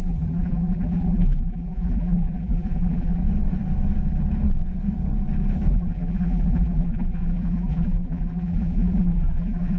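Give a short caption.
A bowrider running across choppy water: a steady loud drone of engine, wind and water, with a faint steady whine.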